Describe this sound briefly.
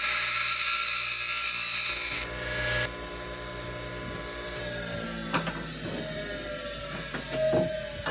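Bench grinder running with a steady motor hum while a steel screwdriver blade is pressed against the wheel in several separate bursts of grinding, to grind its corners narrower.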